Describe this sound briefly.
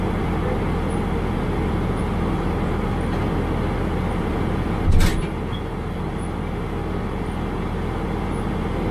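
Diesel railcar's engine idling steadily while the train stands at a platform.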